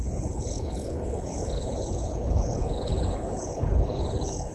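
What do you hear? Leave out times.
Bush ambience.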